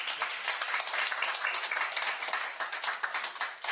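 Small audience applauding: many hands clapping together, thinning toward the end into a few separate claps.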